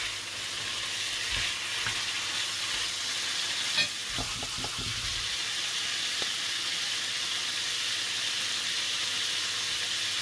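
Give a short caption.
Pork and sliced bitter melon sizzling steadily in a nonstick frying pan while being stirred with a wooden spatula.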